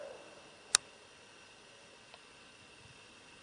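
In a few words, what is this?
click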